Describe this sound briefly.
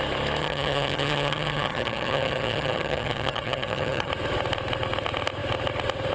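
Supermoto motorcycle engine running along a dirt trail, the revs rising and falling with the throttle.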